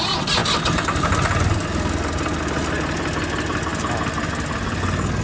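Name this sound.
tractor engine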